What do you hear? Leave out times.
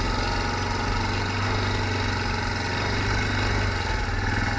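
ATV engine running as the quad is ridden over rough desert terrain.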